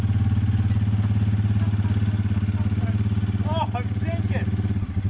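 ATV's single engine running steadily at a constant speed, its note changing just before the end. A brief voice is heard about three and a half seconds in.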